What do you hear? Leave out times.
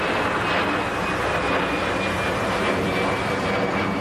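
Boeing 787 Dreamliner on short final for landing.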